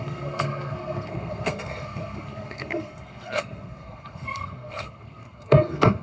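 Wooden chopsticks tapping and scraping on a ceramic plate in light scattered clicks, over a faint steady hum. Two sharp knocks on the plate come close together near the end.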